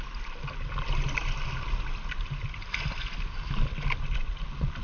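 Water lapping and splashing against the hull of a small fishing boat, a steady wash with scattered light knocks.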